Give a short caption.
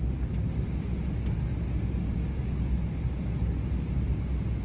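Steady rumble of engine and airflow noise heard inside the passenger cabin of an Airbus A320neo descending on approach, heaviest in the low end.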